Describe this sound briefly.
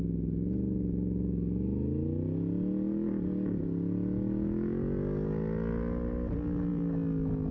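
Sport motorcycle engine heard from on board while riding. Its pitch climbs under acceleration and drops as the throttle is rolled off, several times over.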